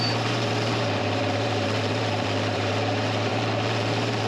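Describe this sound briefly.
Crawler bulldozer's diesel engine running steadily under load as the blade pushes clay soil.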